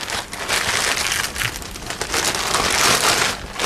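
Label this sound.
plastic bag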